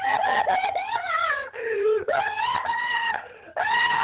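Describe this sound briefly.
A man screaming in mock pain over a hurt knee.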